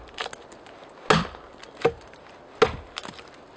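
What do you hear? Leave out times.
About ten sharp wooden knocks, evenly spaced.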